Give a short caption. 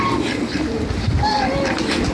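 Geese calling.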